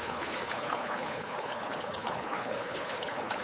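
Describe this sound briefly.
Hotpot broth bubbling steadily in its pot, with a few light clicks of tableware scattered through.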